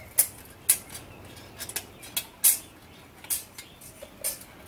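Feeler gauge blade scraping and clicking as it is slid between a steel straight edge and the cast-iron deck of a Toyota 3S-FE engine block, checking the deck for warpage. Irregular light clicks and scrapes, a few sharper than the rest.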